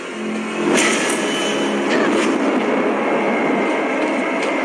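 A dense, steady rumbling noise swells up about half a second in and holds, with a few brief hissing streaks on top: an eerie sound-design drone.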